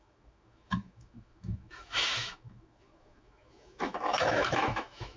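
A circuit board being handled after soldering: a sharp click about half a second in, a short hiss, then a louder stretch of knocking and rubbing as the board is picked up and moved.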